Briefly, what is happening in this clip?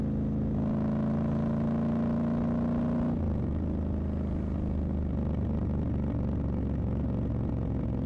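Triumph Scrambler 1200 XC's parallel-twin engine pulling the bike along, heard from the rider's seat.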